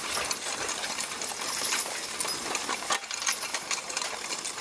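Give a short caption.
Horse team pulling a Pioneer Homesteader plow through dry, hard ground: irregular metallic clinks and rattles from harness and plow over a steady rush of noise, with hoof steps.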